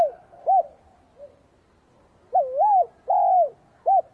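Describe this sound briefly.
Spotted dove cooing in the high 'son' voice: a three-note phrase.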